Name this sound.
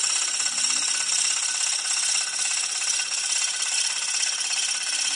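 wood lathe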